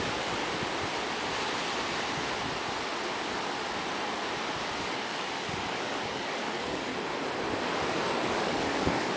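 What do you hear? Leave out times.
Ocean surf.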